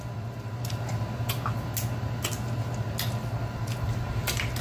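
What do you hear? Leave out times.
Eating seafood from the shell: scattered sharp clicks and cracks of shell being broken and picked apart by hand and mouth, about seven in all.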